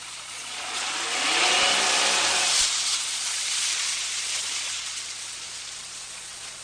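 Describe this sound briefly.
RNLI inshore lifeboat's outboard engines running slowly as it pulls away from the pontoon, over a hiss of water.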